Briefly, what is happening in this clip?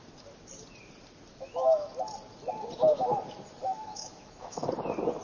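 Several birds calling.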